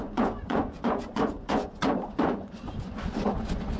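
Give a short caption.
Hand hammer striking thin steel sheet laid over a steel bar, forming the shell of a water tank.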